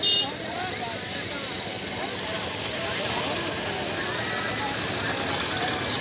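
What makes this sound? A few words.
auto-rickshaw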